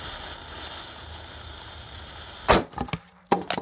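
A burning fuse hisses and sputters steadily. About two and a half seconds in, a small blasting cap of silver nitrotetrazolate goes off with a single sharp crack, followed by a few short clicks and knocks.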